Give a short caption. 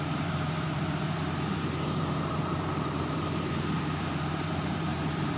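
Engine of a truck-mounted boom lift running steadily at idle, powering the lift's hydraulics while the basket is raised.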